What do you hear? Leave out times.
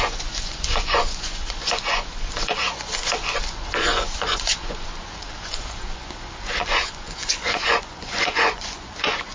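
Kitchen knife slicing a red onion on a wooden cutting board.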